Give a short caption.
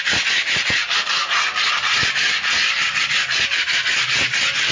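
Sandpaper (80 grit) rubbed by hand over dried wall putty: rapid, continuous back-and-forth scratchy strokes, smoothing the cured texture coat.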